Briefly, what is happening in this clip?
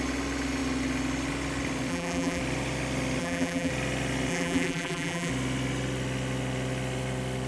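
Kubota KX015-4 mini excavator's small three-cylinder diesel engine idling steadily.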